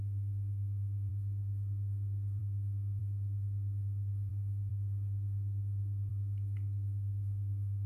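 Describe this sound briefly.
A steady low electrical hum, one even tone with fainter overtones above it that never changes.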